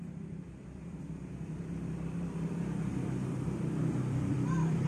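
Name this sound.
vehicle engine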